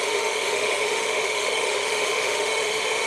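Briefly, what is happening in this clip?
KitchenAid tilt-head stand mixer running steadily with a flat beater, beating egg into pâte à choux dough, with a steady motor whine.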